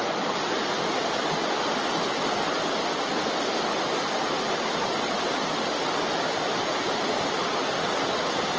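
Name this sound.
river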